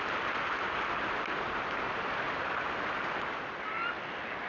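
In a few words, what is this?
ducks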